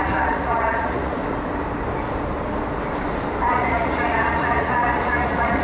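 Amtrak Acela Express trainset rolling past on the near track, a steady rumble of wheels and running gear.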